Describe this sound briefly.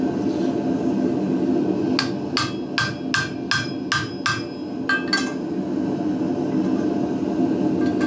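Hand hammer striking a steel drift set in a punched hole in red-hot steel over the anvil's hole, stretching the hole out.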